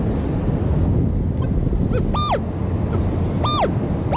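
Minelab metal detector giving its target signal: two short high beeps that sweep up and back down, then a long held high tone near the end. This is the detector responding to a coin-range target reading 13, a nickel lying in the side of the hole. Strong wind and surf noise run underneath.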